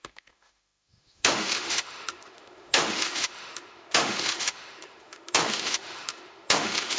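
Shotgun firing buckshot: five shots, a little over a second apart, starting about a second in, each trailing off in a short echo.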